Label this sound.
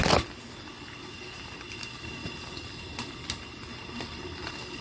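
rustling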